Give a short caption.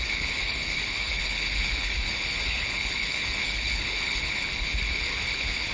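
Steady hiss of the small waterfall running down the rock slab.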